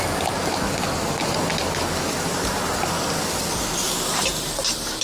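Chopped seasoning sizzling in melting butter in a metal pan as a metal spoon stirs and scrapes it round. Sharp clinks of the spoon against the pan come thick in the last two seconds, the loudest just before the end.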